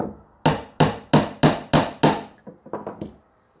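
Hammer driving a small flat-headed nail into the wooden side bar of a beehive frame: a quick run of sharp strikes, about three a second, then a few lighter taps near the end as the nail is left about three-quarters of the way in.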